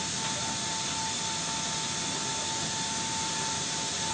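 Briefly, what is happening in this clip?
Steady gas-turbine whine, one high tone held over a low rumble, from a turbine engine running at low power while a tank is guided aboard a cargo aircraft.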